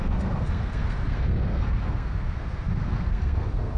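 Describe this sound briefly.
Steady low rumble of wind buffeting a selfie-stick camera's microphone as a tandem paraglider flies through the air.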